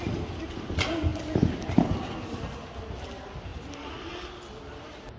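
Hoofbeats of a horse cantering on the sand footing of an indoor arena, dull thuds loudest about one and a half seconds in and then fading away.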